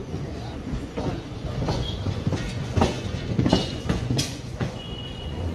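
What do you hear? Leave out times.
Passenger train running, heard from an open coach doorway: a steady low rumble with irregular knocks as the wheels pass over rail joints.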